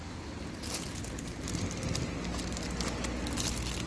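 Crackling, rustling handling noise close to the microphone, a quick run of small clicks starting about a second in, over a steady low background rumble.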